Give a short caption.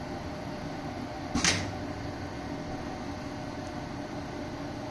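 Assembleon Topaz-X II pick-and-place machine running: a steady mechanical hum with a few held tones.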